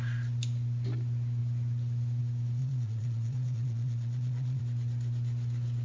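A steady low electrical hum at one pitch, with a fainter overtone an octave above it.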